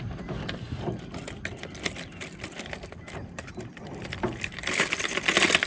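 Fishing reel being cranked to retrieve line, a run of fast mechanical clicking that grows loudest about four and a half seconds in.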